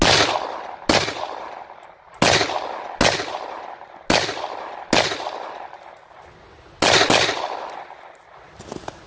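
Eight .45 ACP pistol shots, each cracking sharply and then echoing away, fired at roughly one-second intervals; the last two come in quick succession.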